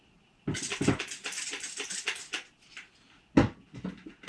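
Plastic trigger spray bottle spritzing scissors in a quick run of short hisses, then a sharp knock about three and a half seconds in and a lighter one about a second later.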